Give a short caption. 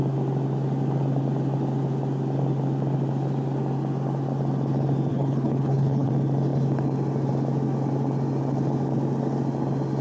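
Robinson R44 helicopter heard from inside the cabin in flight: the steady drone of its six-cylinder Lycoming piston engine and rotor.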